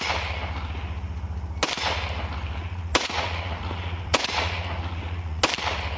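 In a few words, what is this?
gunshot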